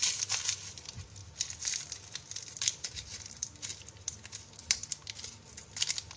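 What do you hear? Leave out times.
Plastic snack packet crinkling as it is squeezed and shaken to empty crushed cheese-flavoured snack crumbs into a plastic bowl, with irregular crackles throughout.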